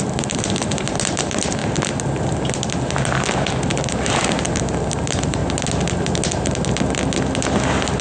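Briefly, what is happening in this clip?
Open wood campfire crackling, with frequent sharp irregular pops.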